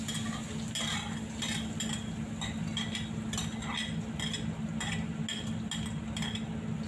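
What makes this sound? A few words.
wok stirring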